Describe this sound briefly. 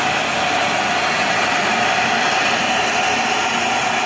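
CNC router spindle, set to 18,000 rpm, routing a white melamine board with its dust extraction running: a loud, steady mechanical noise with a constant whine.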